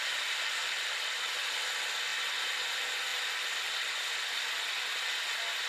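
Military transport helicopter cabin noise with the rear ramp open: engine and rotor noise as a steady, loud rushing drone that holds even throughout.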